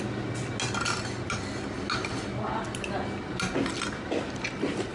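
Metal spoon and fork clinking and scraping against plates and a bowl during a meal: a scattering of sharp, separate clicks, several seconds apart at most.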